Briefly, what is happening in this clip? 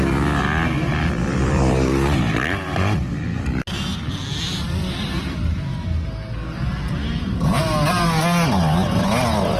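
Motocross motorcycle engines racing, revving up and down again and again as they accelerate and shift.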